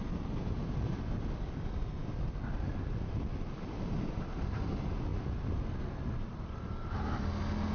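Wind buffeting the microphone over a Suzuki GSX-8S's 776cc parallel-twin engine, with the motorcycle ridden at road speed. About six and a half seconds in, a steady engine note comes through more clearly.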